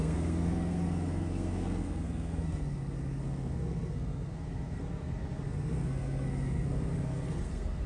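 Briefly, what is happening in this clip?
A 1967 Camaro's 350 V8 with dual exhaust running on the road, heard from inside the car with road noise.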